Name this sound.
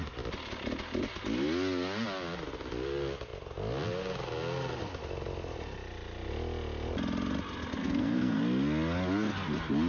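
dirt bike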